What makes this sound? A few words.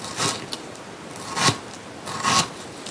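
scraping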